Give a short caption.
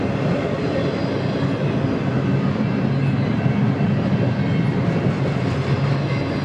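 Double-stack intermodal freight cars rolling past: steady loud rumble and clatter of steel wheels on rail, with thin steady ringing tones above it.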